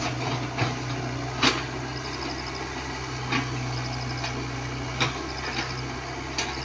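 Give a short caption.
Komatsu PC75UU mini excavator's diesel engine running steadily under load, with irregular clicks and clatter of gravel as the bucket spreads and levels crushed stone.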